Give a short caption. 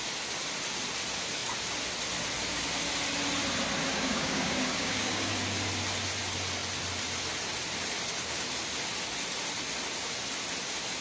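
Graupel (small soft hail) pelting down hard in a squall, a dense steady hiss of ice pellets striking an umbrella and the asphalt.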